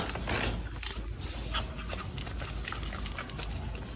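A rustle of the dry dog food bag near the start, then a dog eating kibble off a concrete floor, with small scattered crunches and clicks and some panting.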